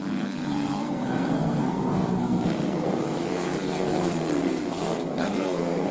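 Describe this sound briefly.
Engines of several modified underbone racing motorcycles revving hard as they race, their overlapping pitches rising and falling with each gear change and throttle-off.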